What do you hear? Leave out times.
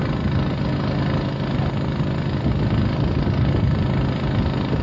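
Gasoline walk-behind snowblower engine running steadily under load as the machine cuts through packed snow and throws it aside.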